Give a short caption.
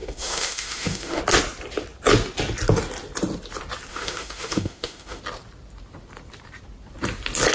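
Hands squeezing and kneading slime packed with floam beads and glitter: sticky squelches mixed with irregular crackling and popping from the beads and trapped air.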